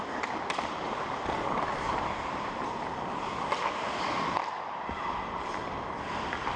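Hockey skate blades scraping and carving on rink ice as the player skates, a steady hiss, with a few sharp clacks of sticks and puck.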